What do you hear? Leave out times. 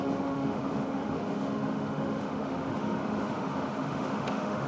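Inside a city bus at speed: steady engine and road noise with a constant hum, and a few brief knocks or rattles.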